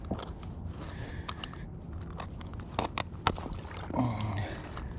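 Scattered metallic clicks and scrapes as gloved hands work an old Victor stop-loss trap holding a muskrat in shallow water among cattails, with the sharpest clicks about three seconds in.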